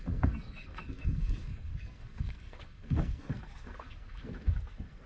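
Small waves slapping against a fibreglass bass boat's hull, heard as irregular low knocks and sloshes.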